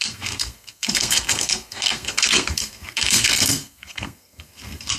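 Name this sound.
dog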